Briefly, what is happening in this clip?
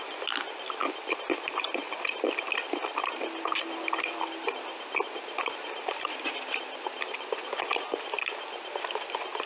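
Person biting and chewing chunks of dry clay close to the microphone: a steady run of irregular crisp crunches and crackles.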